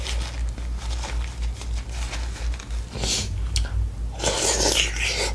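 Close-miked eating sounds: a sauce-soaked boiled potato being bitten into and slurped, with a short noisy burst about three seconds in and a longer one from about four and a half seconds.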